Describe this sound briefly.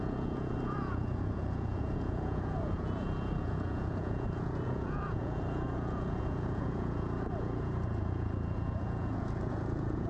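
A pack of motorcycle engines running steadily close behind a racing bullock cart.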